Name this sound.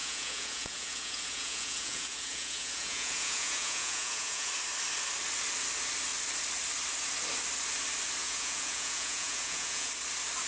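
sizzling meat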